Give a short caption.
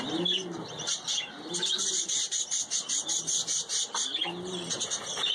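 A flock of budgerigars chattering and warbling in a high, busy stream.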